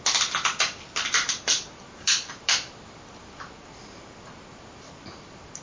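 Crab shell being cracked open by hand: a quick run of about a dozen sharp cracks and snaps, the loudest about two seconds in.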